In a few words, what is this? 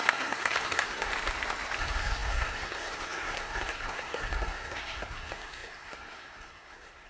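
crowd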